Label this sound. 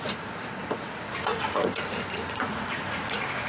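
ratchet wrench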